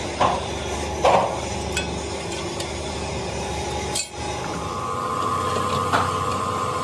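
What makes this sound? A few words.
metal tapping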